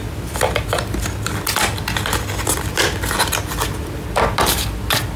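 Phone packaging being handled and opened by hand: irregular crinkles, tears and small sharp clicks, about eight in all.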